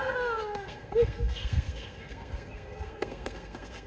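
A child's drawn-out call falling in pitch, followed about a second in by a few low thuds, then scattered sharp ticks.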